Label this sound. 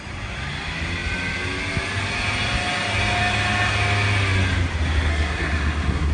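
vehicle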